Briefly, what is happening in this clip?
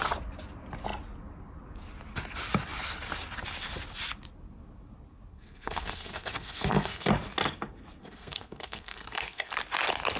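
Plastic packaging and sheets of paper rustling, crinkling and tearing in irregular bursts as they are handled. A few sharp snaps stand out.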